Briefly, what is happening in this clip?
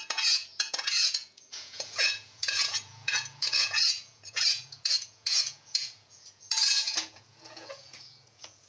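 Spice paste sizzling steadily in hot oil in a pan.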